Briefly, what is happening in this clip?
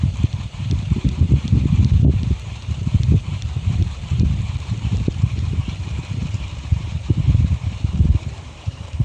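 Wind buffeting the microphone in irregular low rumbles that swell and fade, over a faint steady high hiss of outdoor ambience.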